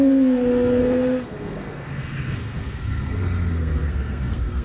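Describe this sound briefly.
Stock 2016 Polaris Axys RMK 800 snowmobile's two-stroke twin engine running hard through deep powder, revving up and down over and over as the throttle is worked.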